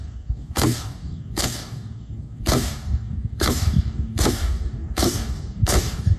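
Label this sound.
air rifle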